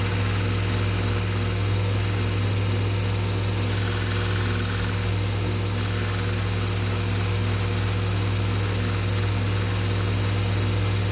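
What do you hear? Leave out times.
Belt grinder running steadily with a strong hum while a red cedar handle scale is ground against the belt.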